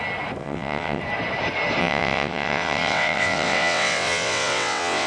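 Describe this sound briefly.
Airbus A320-214 airliner with CFM56 jet engines on landing approach, its jet noise swelling steadily as it nears and passes overhead, with a steady high fan whine.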